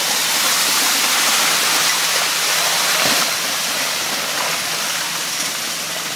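Rockslide: loose rock and debris sliding and tumbling down a cliff face, a continuous rushing hiss that swells at the start and slowly dies away near the end.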